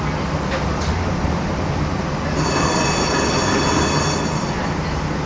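New Orleans Canal Street streetcar rolling along with a steady low rumble; about two and a half seconds in, its steel wheels squeal against the rails in a high ringing tone for about two seconds.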